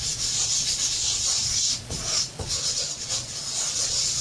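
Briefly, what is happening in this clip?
Wooden spoon stirring and scraping a flour-and-oil roux in a frying pan.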